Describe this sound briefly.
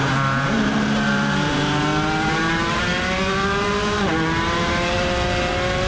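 Aprilia RS250's two-stroke V-twin racing engine under hard riding, onboard. Its pitch climbs and falls with the throttle, broken by sudden jumps at gear changes, with long falls in pitch as the bike slows.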